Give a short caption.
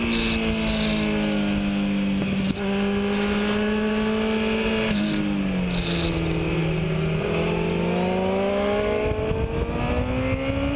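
Kawasaki Z1000's inline-four engine heard from onboard under track riding.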